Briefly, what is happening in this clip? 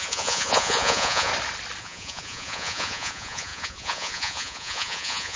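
A mini labradoodle splashing as it wades and swims through shallow seawater.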